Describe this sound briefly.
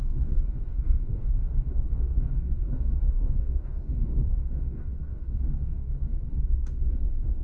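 Passenger train running along the track, heard from inside the carriage as a steady low rumble.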